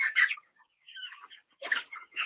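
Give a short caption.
A flock of white broiler chickens calling in scattered short calls, several birds overlapping at once, with brief gaps between.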